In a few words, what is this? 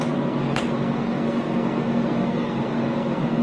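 fan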